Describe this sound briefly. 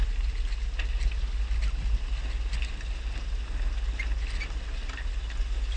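Wind buffeting the microphone aboard a small sailboat, a steady low rumble, with scattered light clicks and rustles as the mainsail is gathered and bundled at the mast.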